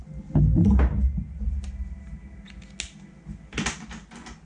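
Desk handling sounds: a dull knock a little under a second in, then a few light clicks and taps as drawing tools are handled and set down.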